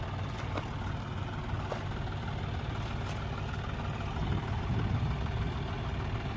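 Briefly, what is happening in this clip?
John Deere tractor diesel engine running steadily at idle, a low even hum.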